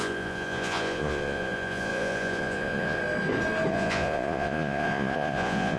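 Electric local train pulling away, its traction motors under the floor whining steadily upward in pitch as it gathers speed, over a steady high tone. A few sharp clacks come from the wheels running over the rails.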